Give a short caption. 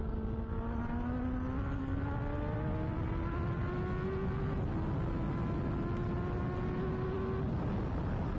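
Sport motorcycle engine heard from the rider's seat over constant wind rush.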